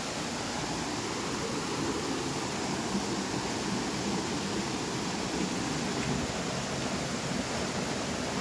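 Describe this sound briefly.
Steady rush of water from a small waterfall and a stream tumbling among rocks.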